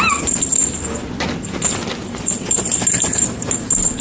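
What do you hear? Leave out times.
A tabby cat playing with a toy.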